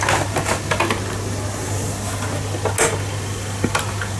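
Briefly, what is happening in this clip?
Scattered clicks and knocks of plugs and cables being handled and pushed into the rear ports of a Commodore 64.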